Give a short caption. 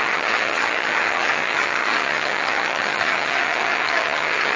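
Audience applauding steadily throughout: dense, continuous hand-clapping from a full hall, with a few brief voices heard through it.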